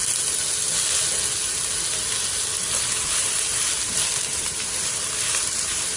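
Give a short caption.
Vegetables and plant-based ground crumbles sizzling in hot oil in a non-stick frying pan as they are stir-fried with a spatula.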